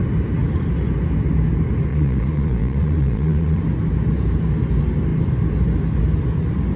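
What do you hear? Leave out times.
Steady in-flight cabin noise of a Boeing 777-300ER heard from a passenger seat.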